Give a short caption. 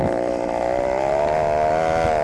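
Mini bike engine revving.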